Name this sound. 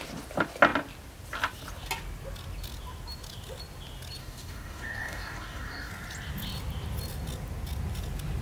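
outdoor ambience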